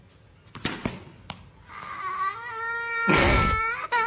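A young boy crying after being hit by a ball: a couple of sharp knocks about a second in, then a wail that starts about two seconds in, rises in pitch and is loudest near the end.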